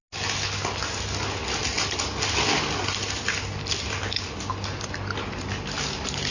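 Scattered small clicks and crinkling, the sound of something being handled or chewed, over a faint low steady hum.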